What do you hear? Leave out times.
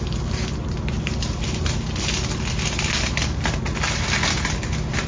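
Thin plastic film wrapper of a Korean triangle kimbap (samgak kimbap) crinkling and rustling as it is peeled and pulled apart by hand, with scattered sharp crackles.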